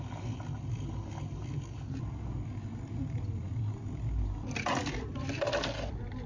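Ice cubes tipped from one plastic cup into another, clattering in two short bursts about four and a half and five and a half seconds in, over a low steady background hum.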